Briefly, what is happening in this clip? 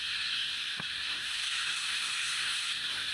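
ESU LokSound V5 sound decoder in a Roco H0 model of the DR class 18 201 steam locomotive, playing through the model's onboard speaker.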